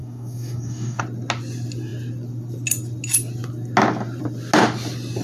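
Small steel nuts and bolts clinking against each other and the moulded plastic case as they are set into its slots: about six sharp separate clicks, the loudest about four and a half seconds in, over a steady low hum.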